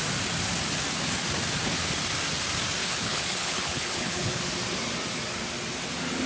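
High-velocity pet dryer blasting air through its hose nozzle into a thick double coat, a loud, steady rushing hiss as the loose undercoat is blown out.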